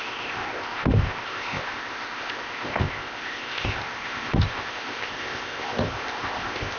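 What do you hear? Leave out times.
Small waves lapping against a plastic sit-on-top kayak.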